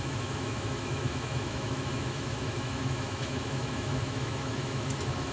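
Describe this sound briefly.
Lennox Elite G60 gas furnace firing: its three burners lit and its variable-speed draft inducer motor running at the higher speed, giving a steady low hum, with a couple of faint ticks. The furnace is in the stage of its heating cycle just before the circulating blower starts.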